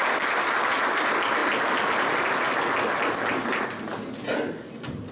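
Audience applauding steadily, then dying away about three and a half to four and a half seconds in, with a brief thump as it fades.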